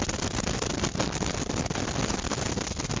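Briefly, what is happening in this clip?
2019 Suzuki V-Strom 650's V-twin engine running at steady road speed, mixed with wind rushing over a helmet-mounted camera.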